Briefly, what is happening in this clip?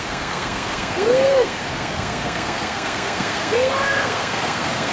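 Small waterfall and shallow stream rushing steadily over rocks.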